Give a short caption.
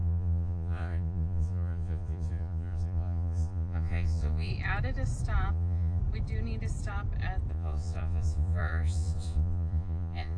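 Steady low road and tyre rumble inside a Tesla's cabin cruising at about 55 mph, with no engine note. Stretches of quiet, indistinct talk come and go over it.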